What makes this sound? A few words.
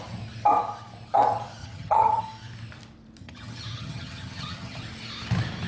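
dog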